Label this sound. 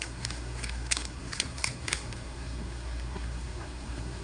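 puzzle cube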